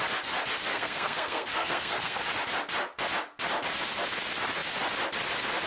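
A string of firecrackers going off in a bathtub: a loud, rapid, continuous crackle of bangs, broken by a short pause about three seconds in.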